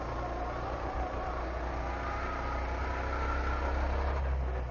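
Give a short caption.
Go-kart engine heard from the driver's seat, revving up with a rising pitch.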